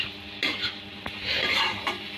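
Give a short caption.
Steel spatula scraping and stirring boiled tadka dal (dried peas) and scrambled egg in a kadai, in many short irregular strokes over oil sizzling.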